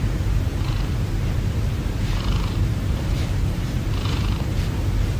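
A British Shorthair cat purring steadily close by, a low, even purr with soft breaths about once a second.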